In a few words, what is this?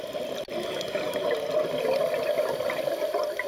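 scuba bubbles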